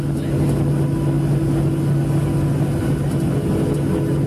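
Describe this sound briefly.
Boeing 737-700 cabin drone while taxiing, with the CFM56-7B engines at low thrust: a steady, loud low hum that holds level throughout.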